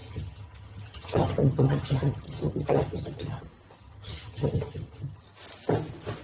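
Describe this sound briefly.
Puppy playing with a tug toy on the floor: scattered knocks and scuffles.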